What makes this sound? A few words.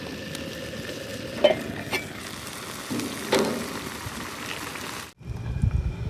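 frying food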